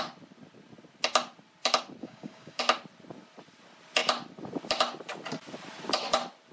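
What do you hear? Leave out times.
Wooden mallet striking a wood-handled chisel to chop a mortise in a pale wooden chair frame clamped to the bench.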